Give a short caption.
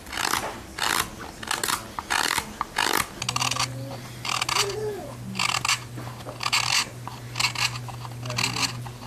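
A steel hook knife slicing shavings from the base of a freshly turned wooden bowl.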